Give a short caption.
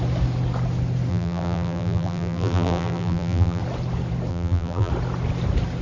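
Lakeside ambience: a steady low engine drone under wind and small waves lapping at the shore.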